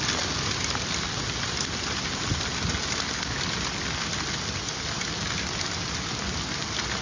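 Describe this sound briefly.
Heavy rain mixed with hail pouring down in a strong wind, a steady dense hiss.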